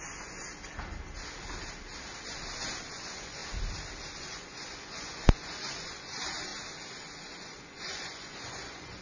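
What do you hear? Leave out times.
Plastic bags rustling and crinkling in irregular bursts as hands rummage through them.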